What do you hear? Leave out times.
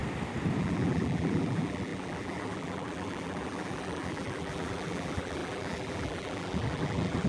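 Muddy floodwater rushing and churning as it pours through a breach in an earthen bank, a steady sound of turbulent water.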